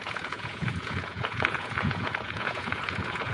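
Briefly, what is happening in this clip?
Bicycle rolling along a rough forest track: the tyres crackle over the ground, with frequent small rattles and knocks from the bike.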